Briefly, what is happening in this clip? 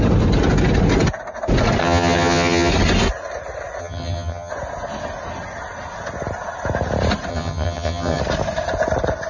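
Automatic car wash heard from inside the car.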